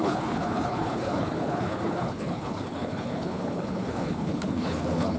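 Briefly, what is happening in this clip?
Town street ambience: road traffic with people talking, a steady background that jumps in level and character several times where short clips are joined.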